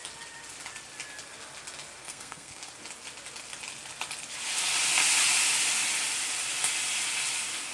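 Pork pieces sizzling in hot oil in a pan, with many small pops. About halfway through, coconut milk is poured in and hits the hot pan with a sudden loud hiss of steam that slowly eases off toward the end.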